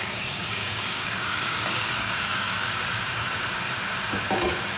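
Diced raw chicken hitting hot oil in a frying pan and sizzling, starting suddenly and then running steadily. A couple of light knocks near the end.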